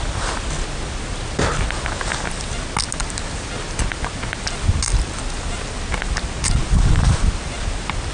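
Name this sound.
clicks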